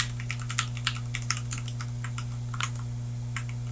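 Computer keyboard being typed on: a quick, irregular run of key clicks for about three seconds, then one or two more near the end, over a steady low hum.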